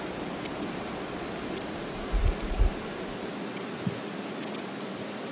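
Outdoor ambience: a steady hiss with about ten short, sharp high-pitched ticks scattered irregularly, some in quick pairs or threes, and a brief low rumble a little over two seconds in.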